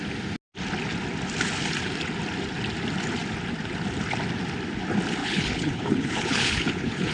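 Shallow creek running high after rain, the water rushing and splashing over rocks in a steady wash. The sound breaks off for a moment less than a second in, then carries on.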